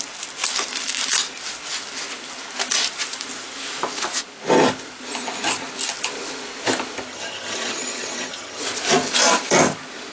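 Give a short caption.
Irregular metal clinks, scrapes and rattles of hand tools working on a billhook's handle and of its loose stacked washers being slid off the tang onto a wooden workbench, with several louder clatters.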